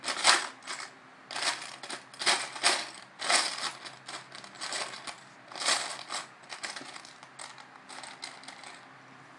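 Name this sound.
Lego pieces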